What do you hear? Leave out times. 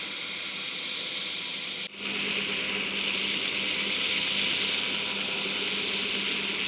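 A red-hot forged axe head being quenched in a bucket of water to harden it, sizzling and hissing unevenly.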